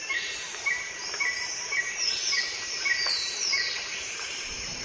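Nature ambience of chirping birds and insects: short chirps repeating about twice a second, with higher whistles sliding down in pitch now and then.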